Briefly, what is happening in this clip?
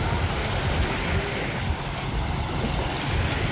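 Surf washing up on a sandy beach, with wind buffeting the microphone in uneven low gusts.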